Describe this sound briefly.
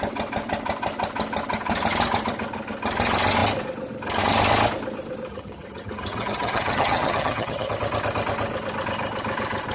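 Lister SL3 three-cylinder air-cooled diesel engine running on its first start, with a fast, even knock.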